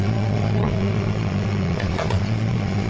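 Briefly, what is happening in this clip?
Tractor engine running steadily, heard from inside the cab.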